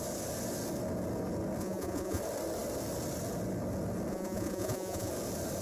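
Live harsh-noise performance: a loud, steady wall of heavily distorted noise, overloading the phone recording.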